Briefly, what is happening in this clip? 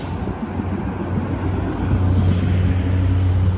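Street traffic with city buses and cars passing.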